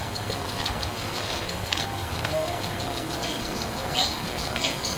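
Rural outdoor ambience: a high chirping call repeating about four or five times a second, with a few short bird chirps around four and five seconds in, over a steady low background rumble.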